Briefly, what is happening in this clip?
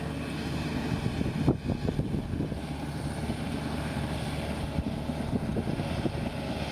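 Komatsu crawler dozer's diesel engine working steadily under load as it pushes ash and burnt debris.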